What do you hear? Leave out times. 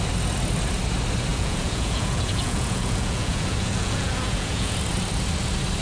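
Insects buzzing steadily over a constant low rumble.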